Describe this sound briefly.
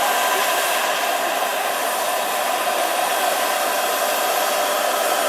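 PHT3 model gas-turbine engine of a large-scale RC Agusta A-109 helicopter running steadily while it hovers, a constant whine with several steady tones over a rushing hiss.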